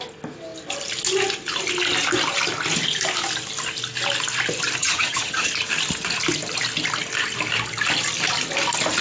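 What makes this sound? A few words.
water tap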